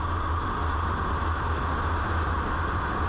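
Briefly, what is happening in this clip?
Audi RS5 Sportback driving on a wet circuit: a steady low engine drone under a hiss that swells and fades several times.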